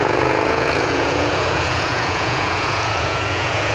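Several motorcycles riding past one after another, their engines running in a steady, continuous, loud stream of exhaust noise.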